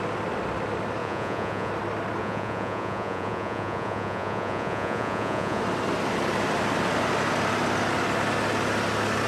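Vögele Super asphalt paver's diesel engine running steadily with a constant low hum, growing a little louder about halfway through.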